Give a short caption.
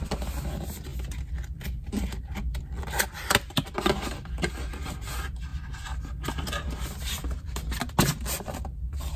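Cardboard scraping and rubbing as a white paperboard sleeve is slid off a presentation box by hand, with a few sharper taps and knocks from handling.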